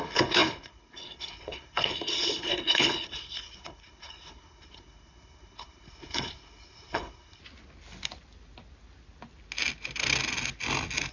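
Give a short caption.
Japanese backed pull saw cutting into a wooden muntin held in a jig.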